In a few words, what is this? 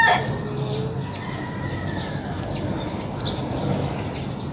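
rooster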